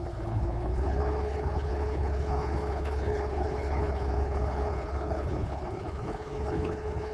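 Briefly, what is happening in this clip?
Heavy diesel earthmoving machinery running steadily, with a constant whine over the engine rumble.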